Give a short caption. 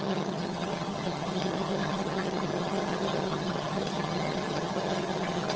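Ragdoll mother cat purring steadily and low while her newborn kittens nurse.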